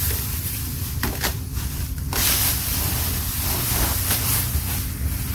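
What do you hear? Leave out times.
Thin plastic masking sheeting rustling and crinkling as it is pulled and spread over a car, with louder crackles here and there.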